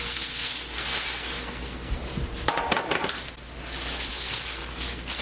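Aluminium foil crinkling and crackling as it is handled, in several bursts.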